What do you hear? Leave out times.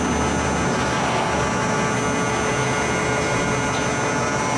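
Small 12 V brushed DC gear motor with a worm gearbox running at low speed, giving a steady hum as it slowly swings its crank and linkage, with a couple of faint ticks.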